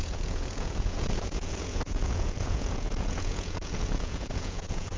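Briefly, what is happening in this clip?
Go-kart engine running at racing speed under an onboard camera, its note swelling and easing through the corners, mixed with heavy wind and vibration noise on the microphone.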